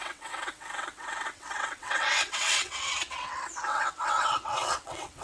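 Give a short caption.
Kookaburras calling in a laughing chorus.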